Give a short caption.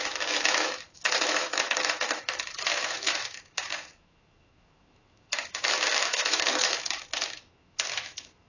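Small magnetic balls clicking together, with a few single snaps.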